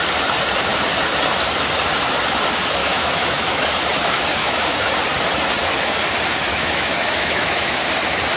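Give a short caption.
Waterfall and river cascades rushing over rock ledges, a steady even noise.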